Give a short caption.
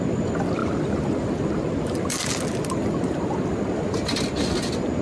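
Shallow river water running steadily over stones, broken by splashes and the clack of rocks as river stones are tossed aside and sifted by hand.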